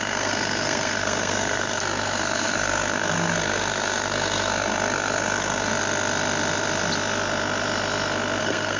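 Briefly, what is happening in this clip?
Steady electrical hum made of several constant tones, with a few faint clicks and ticks scattered through it.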